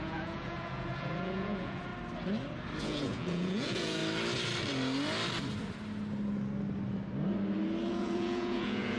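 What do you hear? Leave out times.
Drift cars' engines revving hard on the track, their pitch climbing and dropping again and again as they slide through the corners, with tyres screeching in bursts.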